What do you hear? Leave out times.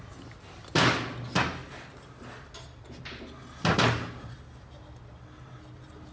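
Metal tools and small valve-gear parts clinking and knocking against a BMW R1200GS aluminium cylinder head and the steel workbench as the head is taken apart, with about a dozen sharp knocks.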